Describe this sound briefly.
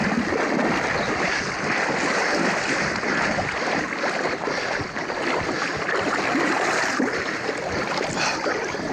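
Fast, shallow river water rushing and splashing close to the microphone as an angler wades through it, with a few sharp knocks.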